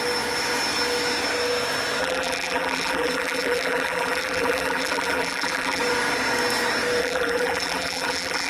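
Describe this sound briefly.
Oreck XL upright vacuum cleaner running steadily while pushed back and forth over carpet: a constant motor whine over the rush of air, swelling and easing slightly with the strokes.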